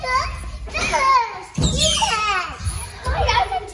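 Young children squealing and shouting excitedly as they play, with a couple of dull thumps underneath.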